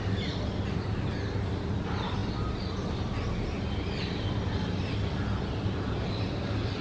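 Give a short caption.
Birds calling on and off, with short, repeated calls throughout, over a steady low hum.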